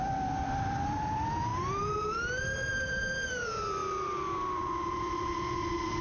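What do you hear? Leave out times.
Brushless motors and propellers of a 5S FPV racing quadcopter whining steadily in cruise, heard through the onboard camera, with a rush of wind underneath.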